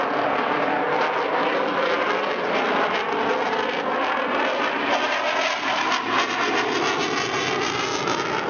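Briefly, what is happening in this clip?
Eurofighter Typhoon's twin EJ200 turbofan jet engines, loud and continuous, as the fighter passes and banks overhead. The sound has a sweeping, phasing quality that rises and falls in pitch as the jet moves.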